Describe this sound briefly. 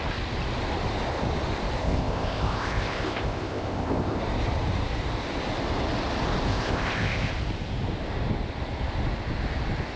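Wind buffeting the microphone over small waves breaking and washing through shallow sea water.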